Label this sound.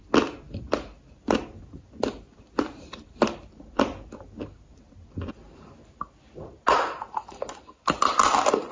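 chewing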